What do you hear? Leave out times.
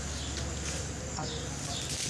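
Soft rustling and light crunching of movement over dry leaves and grass.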